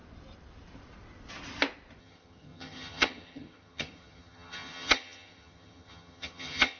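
Kitchen knife slicing through a peeled raw potato on a cutting board. Each cut is a short slicing sound ending in a sharp knock of the blade on the board: four loud knocks about one and a half to two seconds apart, with two lighter taps between them.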